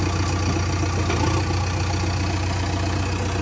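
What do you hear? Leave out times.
Engine running and idling sounds in several sections that switch abruptly from one to the next.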